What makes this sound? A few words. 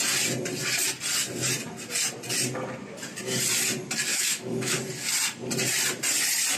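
trowel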